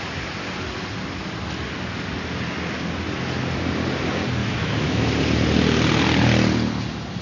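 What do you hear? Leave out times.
Street traffic, with a motor vehicle's engine passing close.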